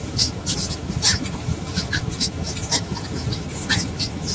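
Marker pen writing on a white board: a run of faint, quick, high-pitched scratchy strokes as the words are written out.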